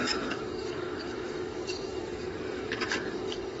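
Light clicks and taps of plastic harmonic-drive gear rings and a bearing carrier being handled and fitted together by hand: a few scattered clicks over a steady low hum.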